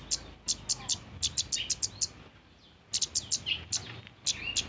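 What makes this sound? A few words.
flowerpecker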